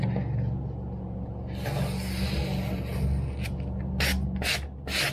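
Freshly sharpened kitchen knife slicing through a sheet of magazine paper in a paper-cutting sharpness test. The paper rustles first, then about five quick slices follow, roughly two a second, each a short hiss.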